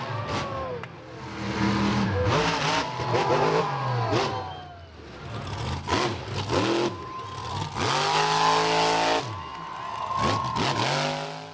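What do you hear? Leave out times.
Monster truck engines revving hard, the pitch climbing and dropping again and again, with a few sharp bangs.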